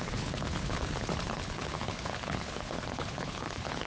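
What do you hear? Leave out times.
Steady rain falling during a thunderstorm, with individual drops ticking on nearby surfaces.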